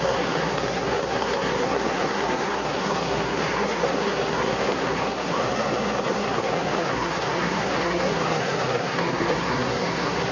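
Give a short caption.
1958 Oliver 880 tractor's six-cylinder diesel engine running steadily at low speed.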